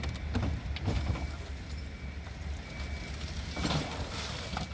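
Wrecked Ford Expedition being tipped back upright, with metal clanks and knocks and a heavy crash about three and a half seconds in as it drops onto its wheels. Under it runs a steady low rumble, with an intermittent high beeping.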